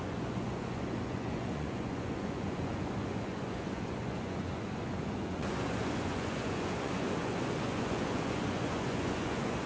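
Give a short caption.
River rapids rushing in a steady, even roar of water.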